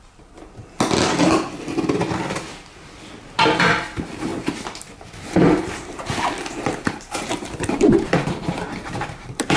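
A cardboard shipping box handled on a glass tabletop: packing tape slit open and cardboard flaps pulled back, with irregular knocks, scrapes and rustles, the sharpest about a second in and again near the end.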